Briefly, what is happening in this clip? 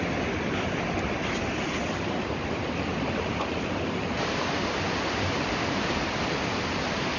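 Whitewater river rapids rushing steadily around a boulder.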